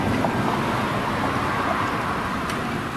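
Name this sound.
vehicle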